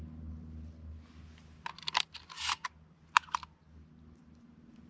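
Several sharp clicks and rustles of handling close to the microphone, in two clusters about one and a half and three seconds in, over a low steady hum.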